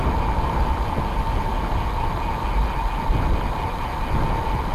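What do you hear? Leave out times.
Wind rushing over the microphone with tyre and road noise from a road bike rolling along asphalt, under a faint steady high whine.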